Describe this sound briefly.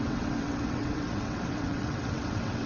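Grinding machine grinding a metal die, running steadily: an even noise with a low steady hum and fainter higher steady tones.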